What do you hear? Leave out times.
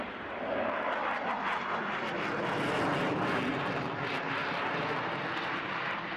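Dassault Mirage 2000 fighter's single SNECMA M53 afterburning turbofan, loud and continuous as the jet flies its display passes. Its whooshing sound sweeps down and back up in pitch several times as the aircraft moves past.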